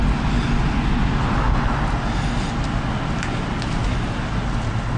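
Steady low rumble of road traffic and vehicles running at the roadside, with a single sharp click about three and a half seconds in.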